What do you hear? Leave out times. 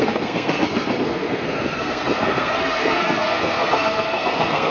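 EF510 electric locomotive hauling a long container freight train past at close range.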